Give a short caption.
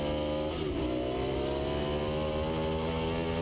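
Racing motorcycle engine at high revs, recorded from the bike itself with a steady rush of wind noise. Its pitch dips sharply a few times early on as the rider brakes and shifts down, runs high and fairly steady through a long leaning turn.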